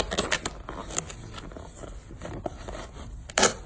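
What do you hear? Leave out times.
A French bulldog mouthing and scraping at a plastic frisbee.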